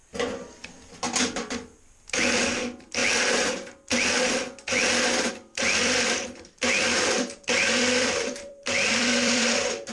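Hand-held power drill with a step drill bit cutting into stainless steel sheet. The trigger is pulsed: a few short blips, then about nine bursts about once a second, each a motor whir with a high scraping edge. The bit is struggling to cut the stainless.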